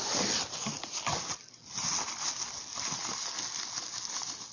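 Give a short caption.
Plastic bubble wrap crinkling and crackling as it is handled and pulled open by hand.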